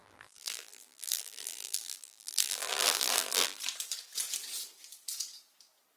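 A syringe's paper-and-plastic sterile packet being peeled open and handled: crackly crinkling and tearing, starting about half a second in and loudest around the middle.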